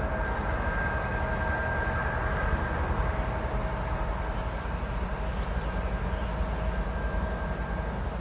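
Freight train rumbling steadily as it runs on the curve: a deep continuous rumble with two faint steady whining tones over it.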